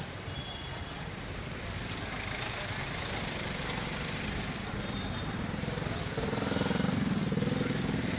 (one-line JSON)
{"title": "Saddar Town, Karachi, Pakistan - Traffic zooming past Traffic (horns, small engines etc)", "date": "2015-10-08 08:37:00", "description": "Recorded by the roadside at rush hour. The traffic in Karachi is very dense, formed of cars, vans, motorbikes, rickshaws and carts pulled by animals.\nRecorded using a Zoom H4N", "latitude": "24.84", "longitude": "67.04", "altitude": "13", "timezone": "Asia/Karachi"}